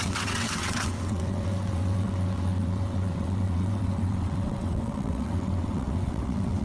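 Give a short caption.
Komatsu PC200LC hydraulic excavator's diesel engine running steadily under load with a thin steady whine over it, while the bucket tears into the wooden house.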